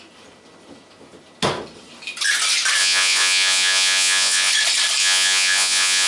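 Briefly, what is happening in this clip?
Whisky sour being shaken in a Boston shaker, a steel tin over a mixing glass. A few clinks and one sharp knock as the shaker is closed.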